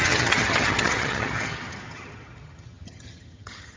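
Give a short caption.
Concert-hall audience applauding.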